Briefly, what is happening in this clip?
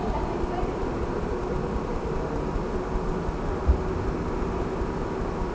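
Indistinct voices over a steady low rumble of room noise, with a few faint hum tones.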